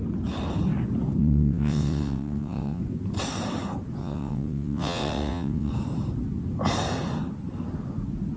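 A man breathing hard in rhythm with resistance-band biceps curls: a short, strong breath about every one and a half seconds, with softer ones in between, over a steady low rumble. The sound cuts off suddenly near the end.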